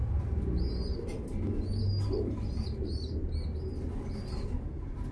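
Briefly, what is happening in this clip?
Birds in a pigeon loft calling.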